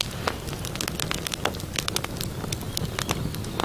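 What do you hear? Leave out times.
Campfire crackling with sharp, irregular pops.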